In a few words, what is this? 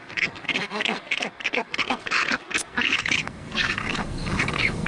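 seabirds, waterfall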